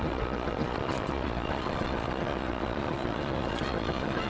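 Fireworks crackling in a rapid, continuous barrage of small pops, many per second.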